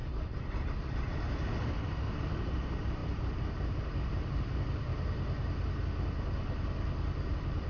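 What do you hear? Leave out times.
Boat engine running steadily out of the water, fed cooling water by a garden hose, with a low, even rumble.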